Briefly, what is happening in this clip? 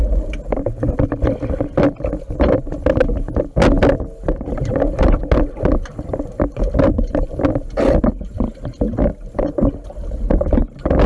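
Muffled underwater swimming noise from an action camera in its waterproof housing: a rumbling wash of water with frequent irregular knocks and clicks as the diver moves.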